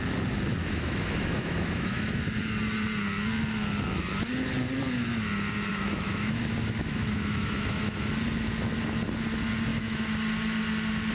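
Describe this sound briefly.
FPV multirotor drone's electric motors and propellers heard from the onboard camera.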